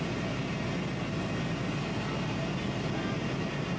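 Steady roar of an airliner cabin in flight: engine and airflow noise, loud and even throughout.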